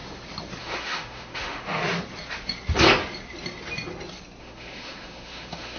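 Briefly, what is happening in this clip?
A fork clinking and scraping against a glass mixing bowl while a crumb mixture is stirred.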